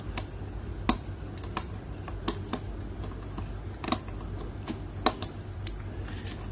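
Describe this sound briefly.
Irregular small clicks and taps of a plastic spudger and fingertips prying and handling small parts inside the opened frame of an Asus Zenfone Go phone, over a faint steady hum.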